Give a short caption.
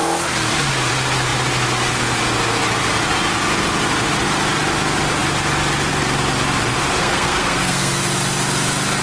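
Car engine heard from inside the cabin, its pitch rising and falling as the car accelerates and slows through the corners.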